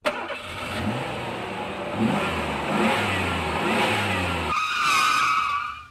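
A motor vehicle engine revving up, its low pitch rising several times as it accelerates. About four and a half seconds in, a higher wavering tone joins it before the sound stops.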